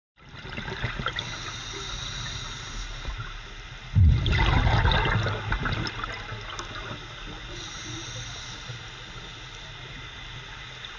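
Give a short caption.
Scuba diver's breathing heard underwater.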